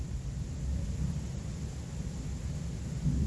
Sound effects > Natural elements and explosions
THUN-Samsung Galaxy Smartphone, CU Thunder, Rolling, Muffled, Brief Prop Plane Noise at End Nicholas Judy TDC
A rolling thunderclap. Sounds muffled. Brief prop plane noise at end.
thunder, muffled, thunderclap, clap, prop-plane, noise, Phone-recording, roll, brief